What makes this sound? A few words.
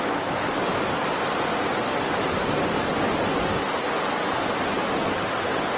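waterfall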